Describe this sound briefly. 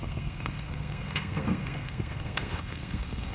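Small wood fire in a sheet-metal backpacking tent stove, burning with the door open and drafting well: faint, irregular crackling with scattered sharp pops over a low steady rumble.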